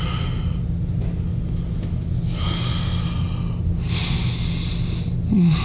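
A man breathing heavily and raggedly through an open mouth, three long breaths, then a short low groan falling in pitch near the end, over a steady low hum.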